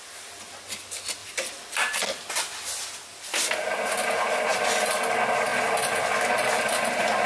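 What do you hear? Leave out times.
A few clicks and knocks.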